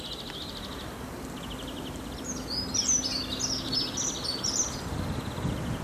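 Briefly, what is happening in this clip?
Small songbirds singing.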